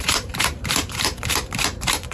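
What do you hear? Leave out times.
A tarot deck being shuffled by hand.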